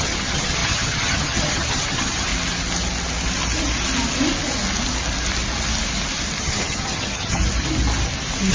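Meat and sliced green onions sizzling on a hot tabletop griddle under a foil lining while tongs toss them, a steady crackling hiss.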